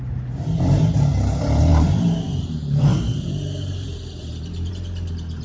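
A car engine revving up and down, with three surges about a second apart, then settling to a steadier run.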